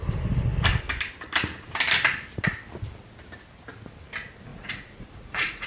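Metal clicks and knocks from a SIG Sauer rifle being handled and fitted back together, with a dull handling rumble about half a second in and scattered sharp clicks after it.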